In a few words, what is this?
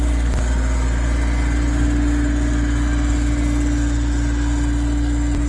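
excavator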